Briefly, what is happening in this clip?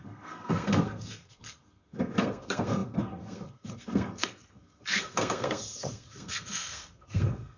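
Plastic cabinet of a twin-tub washing machine being pulled off its base and laid on its side: irregular scraping and rattling of the plastic shell, with several heavier knocks and bumps.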